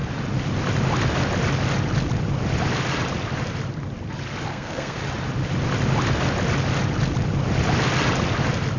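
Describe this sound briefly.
Sailboat's engine droning steadily under sea water rushing along the hull.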